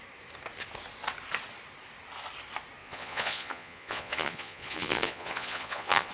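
Large printed cross-stitch pattern sheets rustling and crackling as they are handled, flipped and unfolded, in uneven handling noises that come louder toward the end.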